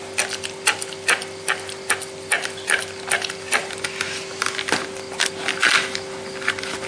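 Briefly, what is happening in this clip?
Siberian husky puppy gnawing a rawhide bone.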